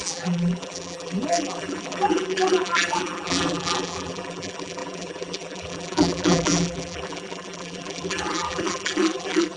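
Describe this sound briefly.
Metal spoon scraping and knocking against a wooden mortar and an aluminium cooking pot as seasoning is scooped out and the soup is stirred, with a few sharp clanks.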